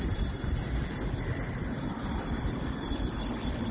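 Steady wind noise on the microphone: a low, fluctuating buffeting rumble under a constant hiss.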